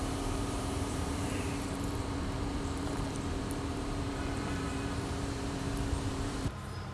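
Steady machine hum with a constant low tone and a hiss over it, which drops away abruptly near the end.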